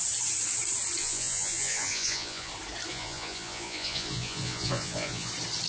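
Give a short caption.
Mutton frying in ghee in a pan, a steady sizzle.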